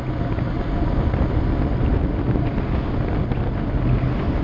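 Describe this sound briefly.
Steady, loud wind rushing over the microphone of a camera on a road bike descending at speed, a low rumbling buffet.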